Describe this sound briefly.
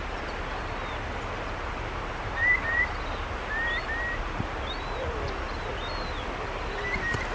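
Seabirds calling on the water over a steady outdoor background hiss.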